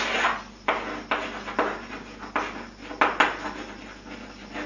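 Chalk writing on a chalkboard: a run of short, faint strokes, about ten of them, thinning out after three and a half seconds, with a couple more near the end.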